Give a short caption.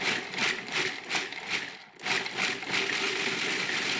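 Food processor running in pulses, its blade chopping pecans and dates into a crumbly crust mix, with hard pieces rattling around the bowl.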